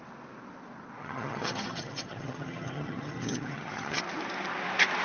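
A car driving past on the street: a low engine tone rises and falls around the middle, and tyre noise builds near the end. There is a sharp click about four and a half seconds in.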